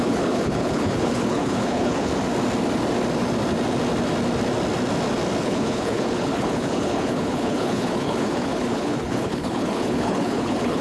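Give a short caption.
Rheem 2-ton central air conditioner's outdoor condensing unit running: the condenser fan blowing air with a steady rush and a low hum from the unit, its fan now running on a newly replaced capacitor.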